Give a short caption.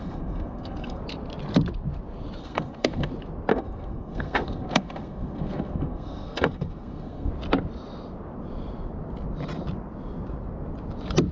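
Knocks and scrapes on a fishing kayak as a freshly landed fish is handled aboard.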